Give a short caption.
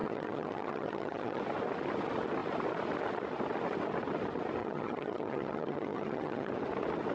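Mondial 40 cm 140 W eight-blade electric fan running steadily at its maximum speed: a constant rush of air, with the blast striking the microphone held close to the grille.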